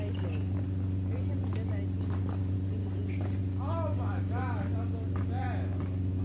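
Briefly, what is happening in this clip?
Distant voices and calls of players in a pickup basketball game, with a few faint knocks, over a steady low hum.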